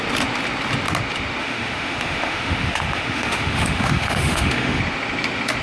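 Irregular small, sharp metallic clicks and taps of a Phillips screwdriver working the bottom-cover screws of a Lenovo ThinkPad X1 Carbon 7th gen laptop as they are loosened.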